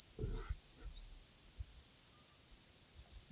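Steady high-pitched chorus of insects buzzing without a break, with a brief low thump just under half a second in.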